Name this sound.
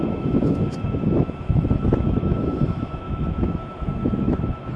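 wind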